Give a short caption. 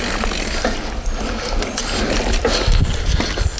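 Mountain bike riding over a dirt singletrack.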